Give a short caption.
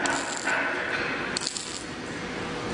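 Reinforcing wire mesh panel welding machine running.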